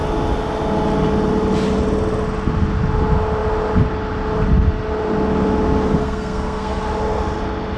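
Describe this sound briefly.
Keisei 3000-series electric train heard from inside the car: a steady rumble and hum with several unchanging tones.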